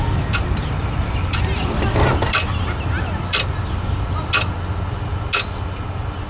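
Quartz wall clock ticking, one tick a second, faint, with four louder ticks in the middle.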